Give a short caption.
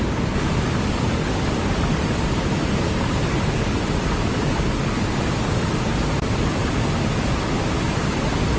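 Small waterfall pouring over rocks into a mountain stream.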